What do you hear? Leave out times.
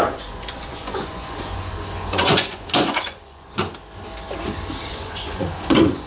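Metal hasp latches on a wooden cage cabinet being unfastened and its mesh doors pulled open: a series of sharp clacks and knocks, about eight of them.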